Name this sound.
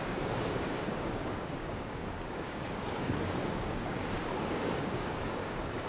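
ocean waves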